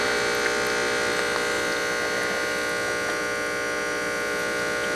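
Electric diaphragm air pump of a stock-tank aerator running with a steady, even buzz.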